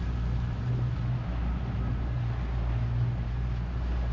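Motorboat engine running steadily at trolling speed: a low, even drone, with wind on the microphone and water rushing past the hull.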